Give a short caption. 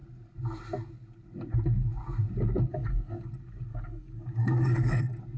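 Sailboat under way through choppy water: water splashing and rushing along the hull in repeated surges, over a steady low rumble.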